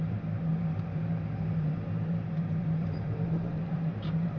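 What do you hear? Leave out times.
John Deere tractor's diesel engine running steadily as it plows snow, heard from inside the closed cab.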